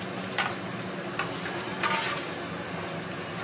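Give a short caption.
Korean green-onion pancakes sizzling on a hot flat steel griddle, while a metal spatula scrapes and clacks against the griddle surface several times as it slides under them.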